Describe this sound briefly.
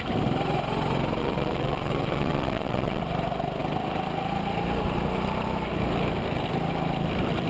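Go-kart engine running hard, heard from on board the kart.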